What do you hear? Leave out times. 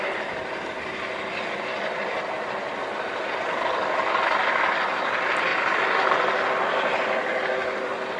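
Helicopter, a Coast Guard HH-65 Dolphin, running over the water.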